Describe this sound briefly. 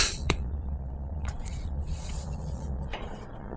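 Hand tools working on the bolts between a gearbox and its transfer case: scattered metallic clicks and knocks.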